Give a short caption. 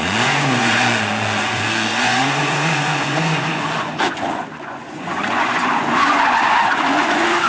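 Cars driven hard round a tight course, engines revving up and down over and over, with tyres scrabbling and skidding on the loose, dusty surface.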